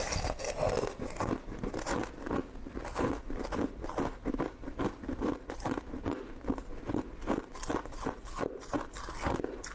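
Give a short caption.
Shaved ice being bitten and chewed close to clip-on microphones: a dense, continuous run of crisp crunches.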